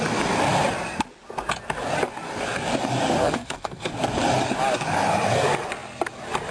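Skateboard wheels rolling on a ramp, with several sharp clacks as the board and trucks hit the ramp's edge and coping.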